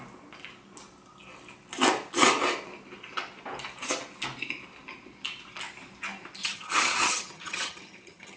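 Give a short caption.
Eating sounds: bites and chewing of crispy battered chicken, with wooden chopsticks clicking against a ceramic bowl, in short scattered bursts.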